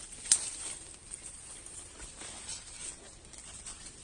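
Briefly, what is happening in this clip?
Coffee-bush leaves rustling and brushing as the plants are pushed past at close range. Two longer stretches of rustling, with scattered sharp clicks between them.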